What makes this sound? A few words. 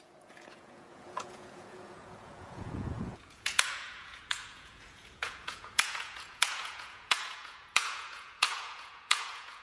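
air rifle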